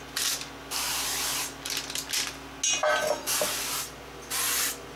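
Aerosol avocado oil cooking spray hissing in several bursts as cake pans are greased, the longest lasting about a second. A sharp knock about three seconds in is the loudest sound.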